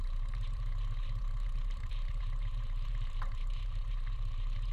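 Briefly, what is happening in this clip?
Light aircraft's piston engine and propeller running steadily on the ground, with no change in power.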